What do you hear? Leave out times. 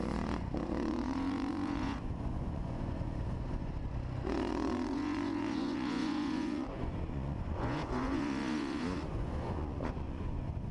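Motocross dirt bike engine revving up and falling back again and again as the rider accelerates, shifts and rolls off between track sections. A steady rushing noise runs underneath.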